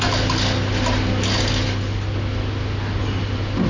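Metal clinking and rattling of steel parts and tools while an engine is worked onto its mounts, thick in the first two seconds and then sparse, over a steady low hum. A single knock near the end.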